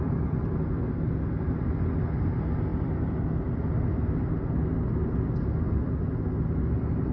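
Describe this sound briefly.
Steady low rumble of road and wind noise from a moving car.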